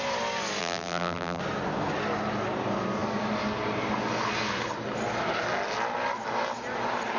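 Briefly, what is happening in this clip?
Race car engines revving hard at full throttle, their pitch rising and falling repeatedly as the cars accelerate, shift and pass, with tires skidding and squealing as cars slide through the turns.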